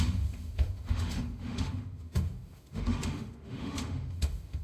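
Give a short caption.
Wooden wardrobe doors and drawers being handled.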